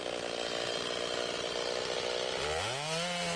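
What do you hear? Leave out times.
Chainsaw running and cutting into a rotten, hollow log.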